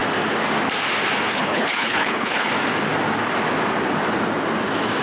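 Ice hockey play in a rink: a steady rushing din with several sharp knocks and clacks of sticks, puck and boards, roughly one a second.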